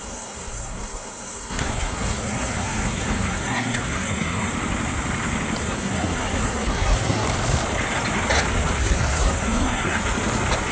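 Engine of a small open four-wheeled utility vehicle running as it drives up, coming in suddenly about one and a half seconds in.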